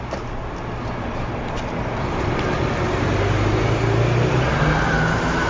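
City transit bus's diesel engine running steadily at idle, with the engine sound growing louder about four seconds in.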